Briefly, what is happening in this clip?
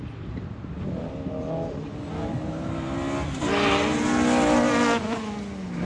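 BMW E36's M54B30 3.0-litre straight-six at racing speed on track.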